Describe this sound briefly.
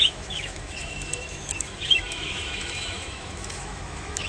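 Clearwing budgerigars chirping and chattering: several short sharp chirps with a soft, thin warbling chatter between them, over a steady low background hum.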